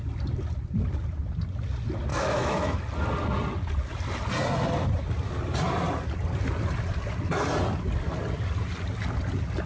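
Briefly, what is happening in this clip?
Killer whales surfacing right beside a small boat.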